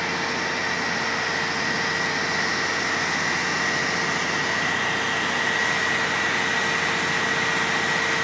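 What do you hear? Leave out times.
Manitowoc crawler crane's diesel engine running steadily under load while holding the suspended vessel, with a steady high-pitched whine over it.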